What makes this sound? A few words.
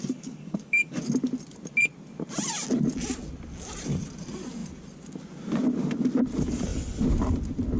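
bite alarm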